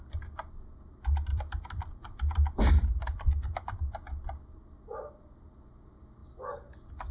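Typing on a computer keyboard: a quick run of key clicks with one louder knock about two and a half seconds in, then a pause and a few more keystrokes near the end.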